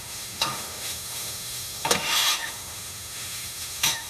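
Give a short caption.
A metal spoon stirs and scrapes shredded chicken and onions around a stainless-steel pot, with sharp clinks and scrapes against the pot, over a steady frying sizzle.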